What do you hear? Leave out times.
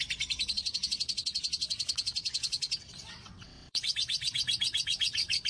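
Lovebird 'ngekek'.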